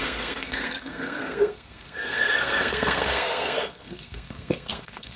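Close-miked drinking of fizzy cherry cola from an aluminium can: two long sipping pulls with a short break between them, then a few wet mouth clicks near the end.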